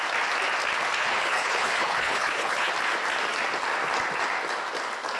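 Audience applauding, many hands clapping steadily and easing off slightly near the end.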